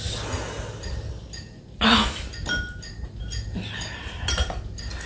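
Forks clinking and tapping against glass bowls as noodles are eaten, with a short loud breathy sound about one and a half seconds in.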